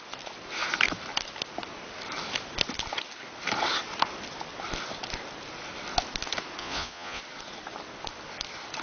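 German Shepherd dog chewing and pawing at a fallen branch on dry leaf litter: irregular cracks and clicks of wood with rustling of leaves, loudest right at the start.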